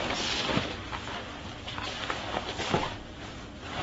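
Soft rustling and sliding of a fleece sweatshirt and a brown cover sheet being pushed across a cutting mat, loudest in the first second, with a few faint taps.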